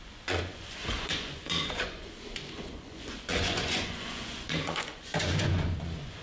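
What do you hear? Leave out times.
Paper-dry apple chips clicking and rattling as they are picked off plastic mesh dehydrator trays and dropped onto a plate, with the plastic trays knocking and clattering as they are lifted off the stack. The clicks come irregularly, with a couple of louder clattering spells.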